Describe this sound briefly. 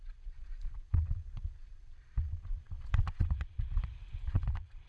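Banshee Darkside downhill mountain bike ridden fast over rough trail: tyres and suspension rumble over the bumps, with frequent clattering knocks from the bike and wind buffeting the camera microphone.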